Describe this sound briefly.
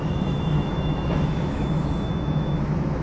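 New Orleans Canal Street streetcar running along its rails, a steady low hum and rattle.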